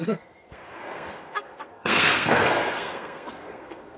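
A distant gunshot about two seconds in, sharp at the start and rolling away over a second or two.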